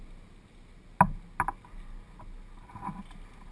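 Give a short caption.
Chairlift ride.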